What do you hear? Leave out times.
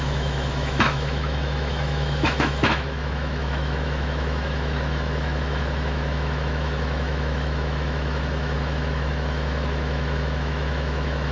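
Log truck's engine running steadily, driving the grapple loader's hydraulics.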